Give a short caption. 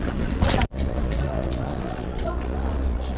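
Indistinct chatter of people close by, with footsteps on stone paving and stone steps.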